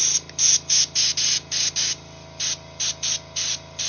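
Airbrush giving short test sprays of diluted white paint: a dozen or so quick hisses, two or three a second, with a brief pause about halfway. Underneath, the air compressor hums steadily.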